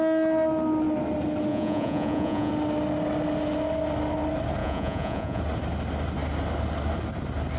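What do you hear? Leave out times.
EMD GR12 diesel locomotive sounding a long multi-note horn chord as it approaches and passes close.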